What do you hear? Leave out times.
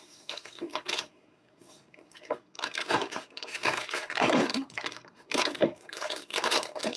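A cardboard advent-calendar door being pried and torn open by hand.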